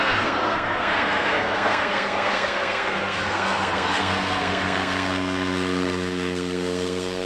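Cessna Caravan single-engine turboprop flying low past, its propeller and turbine drone sliding steadily down in pitch as it goes by, then fading a little as it moves away.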